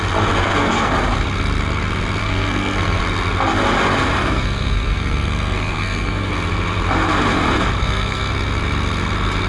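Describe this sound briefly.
Top-handle chainsaw running.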